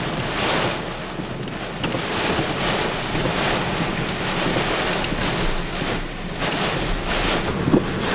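Hurricane wind with driving rain blowing hard across the microphone: a dense rushing noise that swells and eases in gusts.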